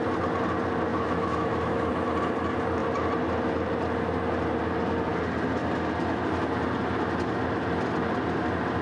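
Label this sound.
metal lathe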